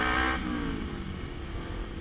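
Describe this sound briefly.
Kawasaki Z250 parallel-twin engine pulling under throttle.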